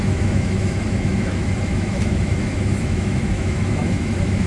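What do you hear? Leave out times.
Steady cabin noise inside a Boeing 767 taxiing.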